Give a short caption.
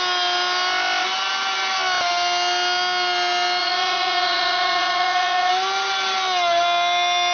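Table-mounted router with a 1/2-inch bottom-bearing bit running, a steady high whine that sags briefly in pitch again and again as the bit bites into the edge of a Baltic birch plywood ring, trimming it flush to a template.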